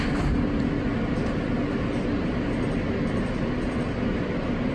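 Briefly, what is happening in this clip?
New York City Subway R160 car pulling out of a station.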